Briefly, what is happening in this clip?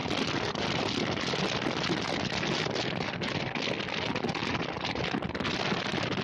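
Steady, loud wind rushing over the microphone, mixed with the running noise of a moving vehicle.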